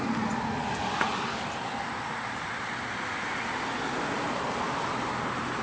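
Steady outdoor background noise with one short click about a second in.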